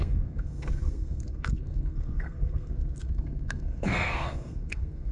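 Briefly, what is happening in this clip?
A live redfish being handled: irregular clicks and rustles over a low wind rumble on the microphone.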